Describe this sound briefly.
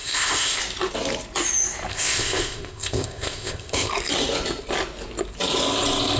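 Close-up mouth sounds of chewing food, with small wet clicks and crunches.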